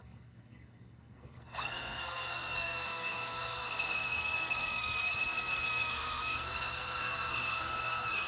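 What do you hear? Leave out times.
Cordless drill driving a long 18-inch bit down into the soil to bore an anchor-spike hole.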